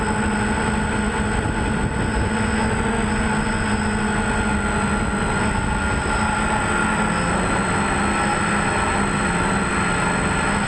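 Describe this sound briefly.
Electric motors and propellers of a multirotor drone, heard through its onboard camera: a loud, steady buzzing whine made of several pitches, over a rush of wind.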